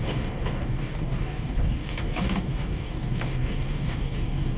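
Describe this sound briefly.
Steady low hum inside a JNR 185 series express train standing at the platform.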